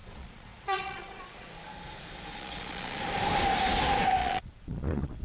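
Class 186 TRAXX electric locomotive sounding a short horn toot about a second in, then a long tone that grows steadily louder as it approaches. Near the end, the low rumble and clatter of a passing train.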